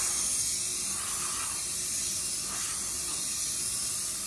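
Würth compressed-air blow gun blowing a steady hiss of air over a car body panel, clearing off the last dust before painting.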